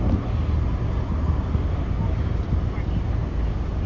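Steady low rumble of idling emergency-vehicle engines, with faint, indistinct voices of people talking nearby.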